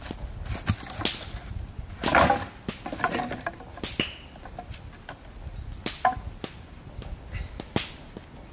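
Dry wooden sticks dropped and set onto a pile on forest leaf litter: one loud clattering crash about two seconds in, then lighter knocks of sticks being placed. A sharp single knock near the end as a hatchet strikes a stick.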